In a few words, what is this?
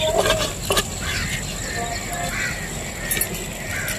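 animal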